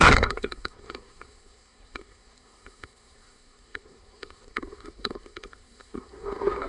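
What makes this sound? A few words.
speargun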